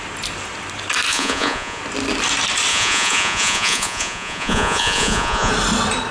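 Metal spoon clinking and scraping against a ceramic plate as rice is eaten off it, with sharp clinks about a second in and again just past the middle.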